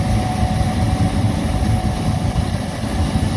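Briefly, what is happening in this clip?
Gleaner S67 combine running under load as it harvests soybeans: a steady engine and threshing drone with a faint steady whine over it.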